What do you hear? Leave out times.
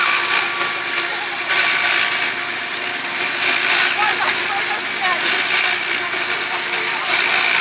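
A motor whirring steadily, with people talking in the background.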